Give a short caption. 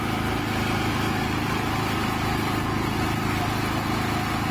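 Engine running steadily at an even idle, a constant low hum that never changes speed.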